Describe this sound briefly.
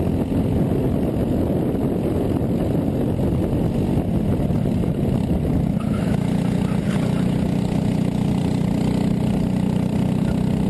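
Racing kart engine at race pace, recorded onboard, running loud and continuously.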